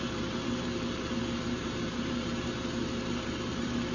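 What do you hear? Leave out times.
A 2001 York 2-ton air conditioner running steadily: a continuous hum with a low steady tone.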